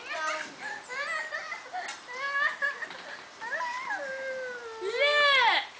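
A young child's high voice calling out and chattering, ending in a loud, drawn-out shout that rises and then falls in pitch.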